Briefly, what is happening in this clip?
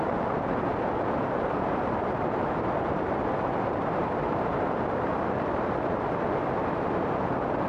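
Steady soft white noise with little treble, even and unchanging throughout.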